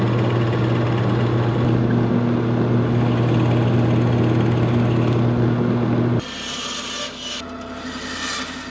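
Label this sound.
power tools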